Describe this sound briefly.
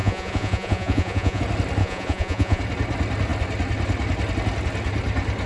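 Woodland Mills portable bandsaw mill's engine idling steadily.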